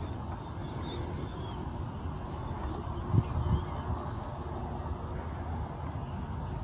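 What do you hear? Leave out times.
Insects trilling in one steady, high-pitched drone.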